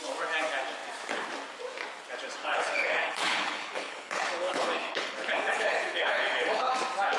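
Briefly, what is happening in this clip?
Overlapping chatter and calls from players in a gym, with volleyballs being hit and bouncing as short smacks and thuds throughout.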